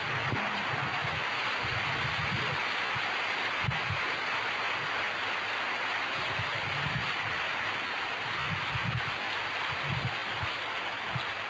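Audience applauding steadily, with a few low thumps and one sharp knock about three and a half seconds in.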